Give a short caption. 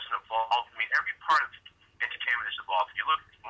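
Speech only: a man talking at length over a telephone line, the voice thin and cut off at the top, with only short pauses.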